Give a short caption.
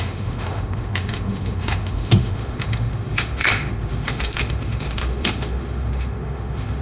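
Swimming crab's shell cracking and snapping as its top shell is pried off and the gills pulled out by hand: a string of sharp clicks and cracks.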